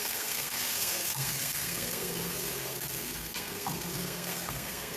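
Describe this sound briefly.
Eggs sizzling in olive oil in a stainless steel frying pan as a wooden spatula stirs and breaks them up, with small scrapes and taps of the spatula against the pan.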